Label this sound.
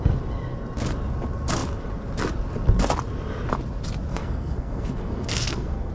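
footsteps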